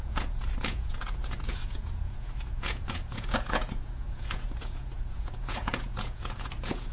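A tarot deck being shuffled in the hands: quick, irregular card-on-card slaps and brushes, over a low steady hum.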